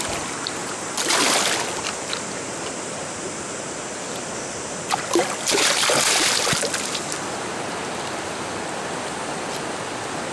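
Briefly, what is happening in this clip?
River current rushing steadily, with splashes from a hooked fish thrashing at the surface beside the boat.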